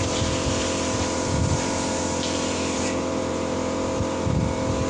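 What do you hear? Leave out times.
Air-fed paint spray gun hissing steadily as it sprays clear coat, over a constant machine hum.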